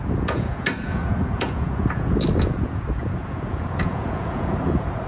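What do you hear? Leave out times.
Hammer striking a punch held on the axle nut's lip, staking the nut into the notch in the axle shaft so it cannot loosen. About fifteen sharp metallic taps at uneven intervals, some with a brief ring.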